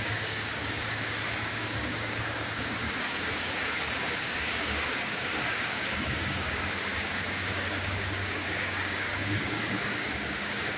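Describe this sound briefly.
Torrential rain pouring down in a steady, unbroken hiss.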